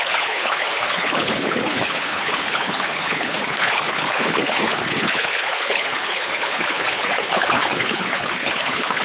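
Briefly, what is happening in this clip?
Shallow stream flowing over a sandy, rocky bed: a steady wash of running water.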